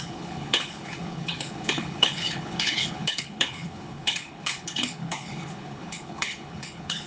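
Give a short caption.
Metal spoon stirring mixed vegetables in a stainless steel pot.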